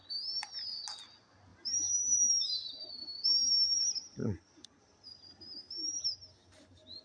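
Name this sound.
whistle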